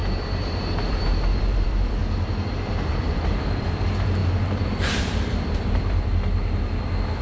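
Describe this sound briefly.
Diesel locomotives hauling a passenger train past, with a steady low engine rumble throughout.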